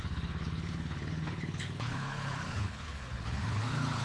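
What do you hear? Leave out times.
A motor vehicle's engine running.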